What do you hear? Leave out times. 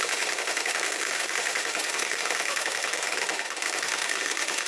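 Hungry Dino tabletop game being played flat out: plastic dinosaur heads snapping as the levers are pounded rapidly, with plastic balls rattling across the board, in one continuous dense clatter.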